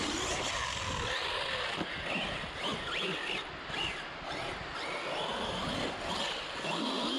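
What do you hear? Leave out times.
Electric brushless motor and drivetrain of a Corally Asuga 6S RC buggy whining as it is driven over sand, its pitch rising and falling again and again with the throttle. Wind rumbles on the microphone underneath.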